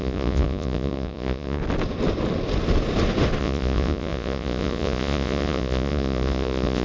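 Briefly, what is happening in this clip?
Strong wind rushing over a helmet camera's microphone as a skier descends, mixed with the crackle of skis scraping over wind-crusted snow.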